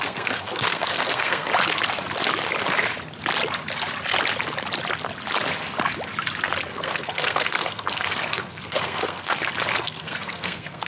North Sydney Wharf - Water lapping against the wharf
Sludgy sounding water lapping against the wharf on a calm evening - MKH 416, Zoom H4n